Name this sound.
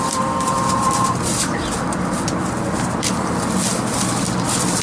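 goat hooves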